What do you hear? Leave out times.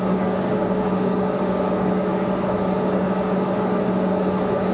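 Bombardier CRJ200's rear-mounted GE CF34 turbofan engines running at a steady low power, heard inside the passenger cabin: an even drone with a low hum and a few steady whining tones above it.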